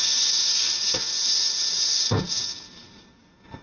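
Hot-air rework station blowing with a steady hiss for about two and a half seconds while a small surface-mount IC is desoldered from a phone logic board, with a light knock a little past two seconds in and a faint click near the end.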